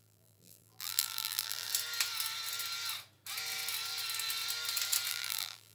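Electric pepper mill grinding black peppercorns in two bursts of about two seconds each, its small motor whining steadily over the crunch of the grinder.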